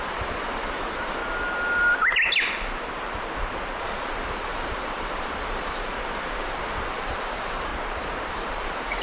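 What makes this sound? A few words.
bird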